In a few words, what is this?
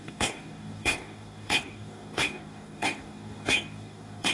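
hammer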